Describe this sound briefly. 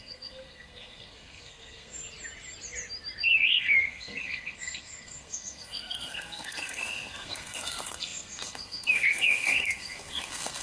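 Birds singing.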